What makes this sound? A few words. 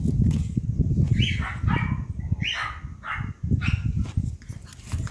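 puppy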